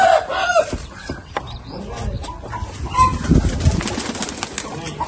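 Pigeons taking off, a flurry of wing flaps loudest about three and a half seconds in, after a short bird call at the start.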